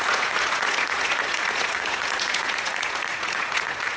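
Congregation applauding: many hands clapping in a dense patter that starts to thin out near the end.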